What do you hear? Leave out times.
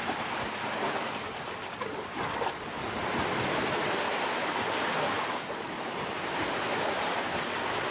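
Wind buffeting the microphone over surf washing on the shore, rising and falling in swells.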